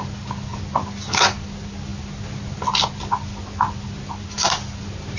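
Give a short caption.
Flat craft stick stirring thick black-tinted epoxy hardener in a clear plastic cup, scraping and clicking against the cup's sides in short irregular strokes.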